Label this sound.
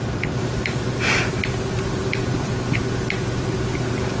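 eyeshadow compact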